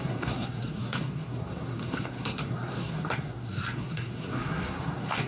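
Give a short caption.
A sheet of paper being folded and creased by hand.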